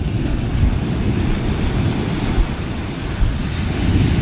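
Ocean surf breaking and washing up the sand, with wind buffeting the microphone throughout.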